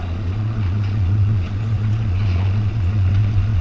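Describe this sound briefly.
Pickup truck engine running low and steady as it slowly backs a boat trailer toward the listener, growing louder as it comes closer.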